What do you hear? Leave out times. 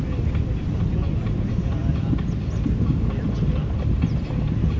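A horse's hooves on grass turf at the canter.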